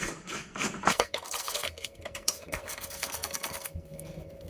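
Ratchet wrench clicking in quick runs of ticks as the 10 mm bolts of a plastic engine cover are worked loose; the clicking stops about four seconds in.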